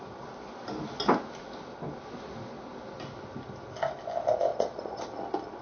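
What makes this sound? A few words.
drink can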